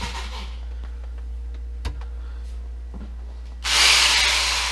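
Corded power saw plugged into a newly wired outlet, its motor running in short bursts: a run dying away at the start, a few sharp clicks, then another brief spin-up about three and a half seconds in that winds down. The saw runs whether the switch is on or off, the sign of a mis-wired switched outlet with both halves live all the time.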